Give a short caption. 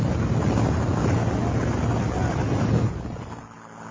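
Steady drone of a small plane's engine and propeller, heard inside the cabin with wind rushing through the open door.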